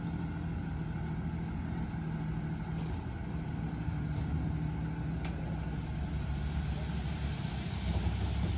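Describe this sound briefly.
Heavy dump truck diesel engines running while their hydraulic hoists tip the loaded beds and the soil slides out.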